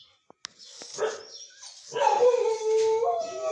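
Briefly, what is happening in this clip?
Dog howling.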